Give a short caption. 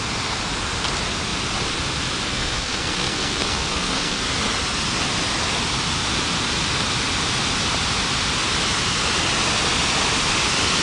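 Steady rush of river water pouring over a stone weir, a loud even roar-like noise with no pitch.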